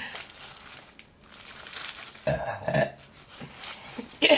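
A person burps once, about two and a half seconds in, while a paper burger wrapper crinkles in her hands; a short vocal sound follows near the end.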